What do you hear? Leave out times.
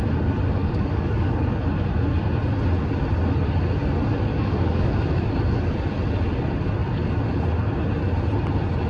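A car driving, with steady road and engine noise.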